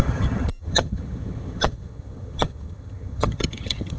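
Four sharp chopping strikes, evenly spaced a little under a second apart. Steady wind noise cuts off suddenly just before them.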